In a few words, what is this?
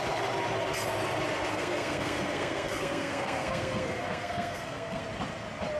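electric train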